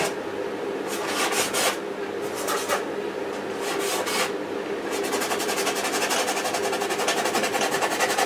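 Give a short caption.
Paintbrush scrubbing paint onto a stretched canvas in short back-and-forth strokes: a scratchy rasping that comes in runs with brief pauses between them.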